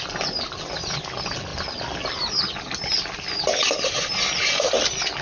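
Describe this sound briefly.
A metal ladle stirring and knocking against an iron karahi of simmering curry.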